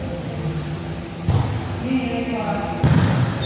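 A volleyball struck twice in a gym hall, a lighter hit about one and a half seconds in and a louder one about three seconds in, each ringing in the hall, with players' voices calling around them.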